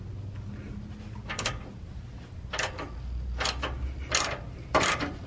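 Ratchet wrench with a 12 mm socket working a stiff crossmember bolt loose, its pawl clicking in short bursts as the handle swings back, about six times at uneven intervals, over a low steady hum.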